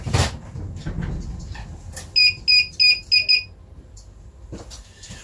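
Hikvision IDS-7216 AcuSense DVR's audible-warning buzzer beeping five times in quick succession, about four beeps a second, about two and a half seconds in: motion detection has triggered the alarm. A single knock about half a second in.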